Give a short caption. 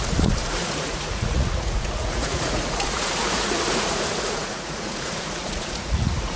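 Small sea waves breaking and washing up a pebble beach.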